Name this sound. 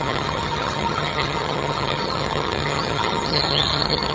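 bird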